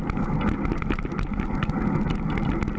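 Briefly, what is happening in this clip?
Steady low rolling noise of a Surly Moonlander fat-bike being ridden over snow, picked up by a camera travelling on the ride.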